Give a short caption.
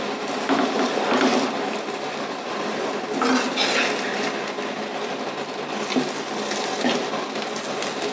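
A metal spoon scraping and clinking against a metal kadai at irregular moments as stuffed okra is stirred and turned in masala powder, over a steady low background hiss.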